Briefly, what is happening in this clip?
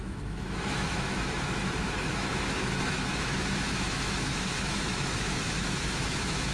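Muffled rumble and hiss of automatic car wash machinery and water, heard from inside the car's cabin.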